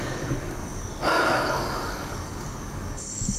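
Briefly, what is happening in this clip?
Crickets chirping at night in a high, evenly pulsing chorus.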